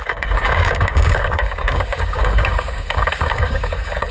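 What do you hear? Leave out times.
Wind buffeting a deck-mounted action camera's microphone and water rushing and splashing along the hull of a Javelin sailing dinghy under way, with a few sharp knocks.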